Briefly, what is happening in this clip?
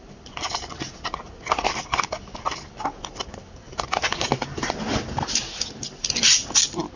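Small cardboard boxes being handled and opened by hand: scattered clicks, taps and scrapes of card.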